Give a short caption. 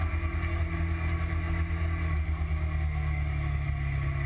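Motorcycle engine running hard at speed with wind rush on the microphone.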